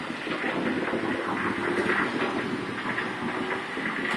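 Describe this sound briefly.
Street traffic on a wet road: cars and motorbikes driving past with engines running and tyre noise on the water-covered tarmac.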